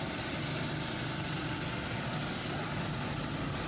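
Small engines of several motorised bumper boats running together in a steady low drone.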